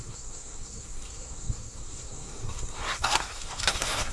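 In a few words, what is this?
dry leaves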